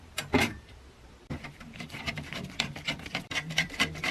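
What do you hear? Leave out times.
Ratchet wrenches clicking in quick runs as nuts are undone on a pressed-steel toy seaplane, mixed with light clinks and taps of the thin sheet-metal parts being handled.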